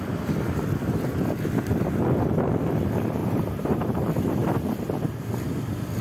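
Wind buffeting the phone's microphone outdoors: a loud, gusting rumble that starts abruptly just after the cut and runs on unevenly.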